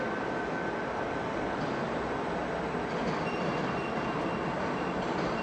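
Cable tray roll forming machine running as steel strip feeds off the coil over the roller table into its levelling rollers: a steady mechanical running noise, with a faint high whine in the second half.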